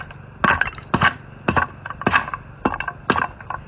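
An axe chopping dry cedar into kindling: sharp wooden strikes, about two a second.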